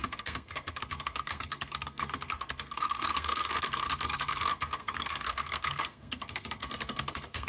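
Fast typing on a YUNZII KC84 75% mechanical keyboard with Gateron Brown switches and PBT keycaps: a dense run of key clacks, with a brief pause about five and a half seconds in.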